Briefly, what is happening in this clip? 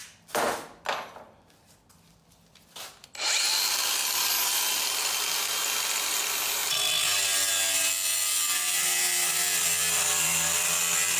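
Angle grinder with a cut-off wheel cutting through steel stock held in a bench vise. A few light clicks and knocks come first.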